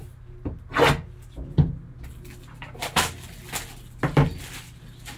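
Handling noise from a sealed, wrapped cardboard trading-card box being picked up and turned in gloved hands: a few short rustles and knocks, the sharpest about two seconds in and again about four and a half seconds in.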